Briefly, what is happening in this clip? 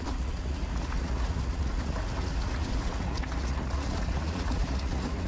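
Wind buffeting an action camera's microphone on a fast mountain-bike ride, over a constant rumble and rattle of the tyres and bike on a rough trail.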